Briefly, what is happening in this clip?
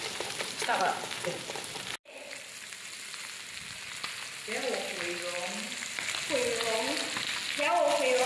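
Meat and fish sizzling on an electric tabletop grill plate, a steady frying hiss.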